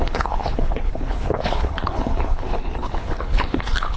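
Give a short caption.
Close-miked chewing of a soft, cream-filled bread roll topped with pork floss: wet mouth smacks and many small clicks.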